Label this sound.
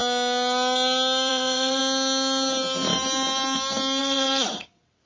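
blender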